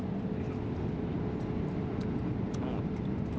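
Steady low roar of a jet airliner cabin in flight, with a faint steady hum running through it.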